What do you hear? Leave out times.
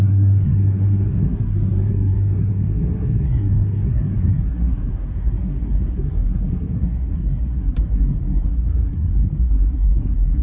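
Steady low rumble of a motor vehicle.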